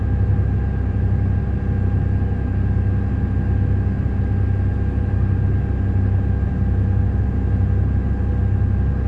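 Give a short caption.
Heavy mining machinery's diesel engine running steadily, a deep unchanging drone heard from inside a machine's cab, with a faint steady whine above it.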